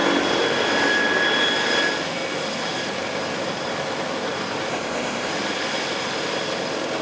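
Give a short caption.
Sikorsky CH-53K King Stallion heavy-lift helicopter running on the ground with its rotors turning, a steady engine and rotor noise with a high whine from its three turboshaft engines.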